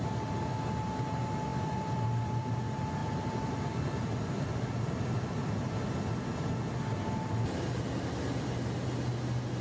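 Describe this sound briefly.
Steady drone of airflow and engines inside a KC-10 Extender tanker during aerial refueling, with a strong low hum underneath.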